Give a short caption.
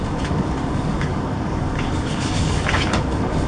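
Light handling noises: scattered faint taps and rustles of paper and cardboard as instruction sheets and kit boxes are moved about, over a steady background hiss.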